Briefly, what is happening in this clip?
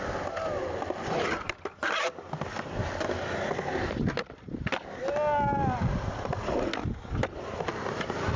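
Skateboard wheels rolling over concrete skatepark ramps, with several sharp knocks of the board spread through.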